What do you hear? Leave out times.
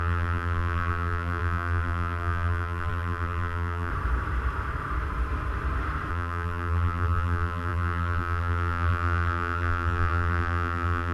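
Steady rush of airflow over the microphone of a camera carried by a paraglider in flight, a constant low buffeting rumble with a hiss above it.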